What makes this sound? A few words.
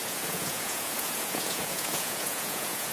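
rain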